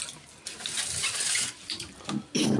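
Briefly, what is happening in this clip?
Close-up eating sounds: a person chewing and smacking on chicken and rice, with many small clicks as fingers scoop rice in a metal bowl.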